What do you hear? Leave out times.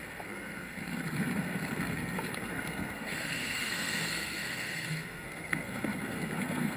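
Scuba diver breathing through a regulator underwater.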